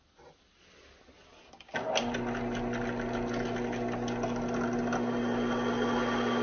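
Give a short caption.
A few light knocks and handling noises.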